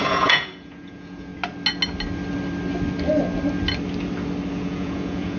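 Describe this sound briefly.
A metal spatula clinking against a glass baking dish.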